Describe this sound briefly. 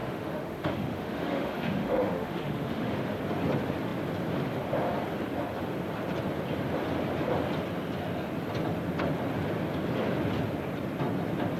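Steady mechanical rumble and clatter of industrial machinery, with a few scattered sharp knocks.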